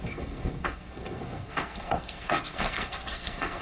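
Objects being handled and set down on a tabletop: scattered light knocks, clicks and rubbing, with a sharper knock about halfway through.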